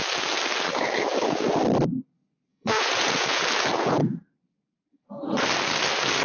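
A large chorus of schoolchildren reciting a poem in unison, loud and harsh through a laptop webcam microphone, in three phrases with abrupt dead-silent gaps between them.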